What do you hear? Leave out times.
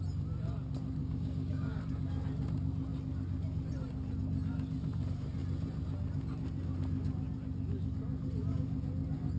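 Steady low drone of a running engine, even and unchanging in pitch.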